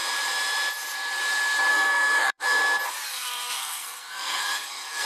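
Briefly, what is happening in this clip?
CNC spindle whining steadily as an end mill cuts parallel slots across an aluminium heatsink profile, its pitch dipping again and again as the bit bites into the metal and recovering between passes.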